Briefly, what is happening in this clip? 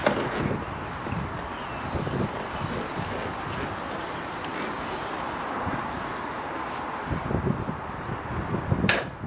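Steady outdoor background noise while a Suzuki Hayabusa is wheeled by hand with its engine off, with scattered handling knocks and clicks.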